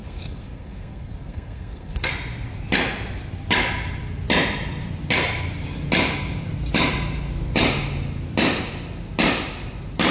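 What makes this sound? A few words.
metal pot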